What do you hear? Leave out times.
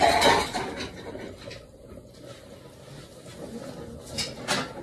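Kitchen clatter: scattered knocks and clinks of pots, pans and utensils.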